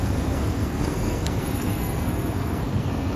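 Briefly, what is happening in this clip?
Steady city street traffic noise: vehicles running and passing along the road.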